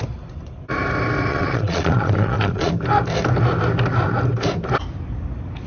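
Cricut Maker cutting machine at work on vinyl: its motors start about half a second in with a brief whine, then whir steadily with small clicks as the carriage and rollers move the cutting mat. It stops about four and a half seconds in.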